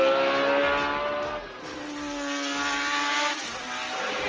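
Tyrrell P34's Ford Cosworth DFV V8 racing engine accelerating hard. The pitch climbs through each gear, with upshifts about one and a half seconds in and again about three and a half seconds in, each dropping the pitch before it rises again.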